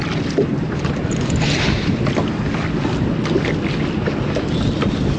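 Water lapping against a bass boat's hull with wind buffeting the microphone, and one sharp knock about three-quarters of half a second in.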